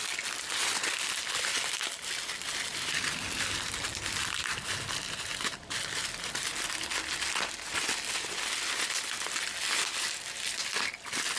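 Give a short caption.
Bubble wrap and plastic bagging crinkling and crackling as a plastic toy figure is unwrapped by hand, with frequent sharper crackles.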